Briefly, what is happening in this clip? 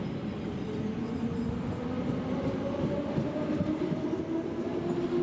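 Hamburg S-Bahn class 472 electric multiple unit running past along the platform, growing louder as it comes close. Its traction motors whine in several tones that rise slowly in pitch, over the clatter of wheels on the rails.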